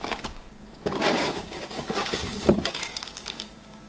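Plastic packaging being handled: rustling and crinkling of shrink-wrapped polishing pads and a small plastic parts bag, with light clicks and clatter and a sharp click a little over two seconds in, quieter near the end.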